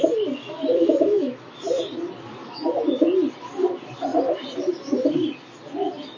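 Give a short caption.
Domestic high-flying pigeons cooing over and over, one coo after another with hardly a gap, with faint high chirps above them.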